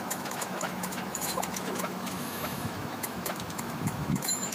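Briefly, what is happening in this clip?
Red-legged partridges pecking at pellets in a bowl: a steady scatter of quick, faint ticks and taps.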